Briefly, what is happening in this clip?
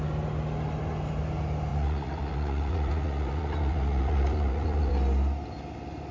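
Komatsu D31 bulldozer's diesel engine running under work.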